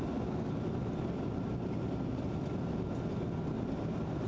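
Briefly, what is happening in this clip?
Airbus A330-200 jet engines and airflow heard from inside the passenger cabin during the climb after take-off: a steady, loud roar with a faint steady whine over it.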